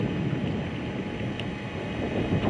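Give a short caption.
Wind blowing across the microphone over open water.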